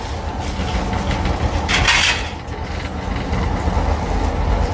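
Wheel loader diesel engines running in a steady low rumble, with a short loud noisy burst about two seconds in.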